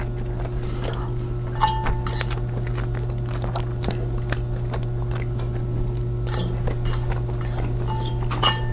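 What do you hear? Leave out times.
Close-up mouth sounds of a person chewing soft food, bacon cheeseburger rice and spaghetti, with scattered light clicks and scrapes of a fork against plates. A steady low hum runs underneath.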